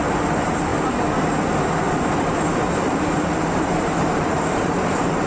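MTR M-Train heard from inside the carriage, running at steady speed through a tunnel: a continuous rumble of wheels and running gear with a steady low hum.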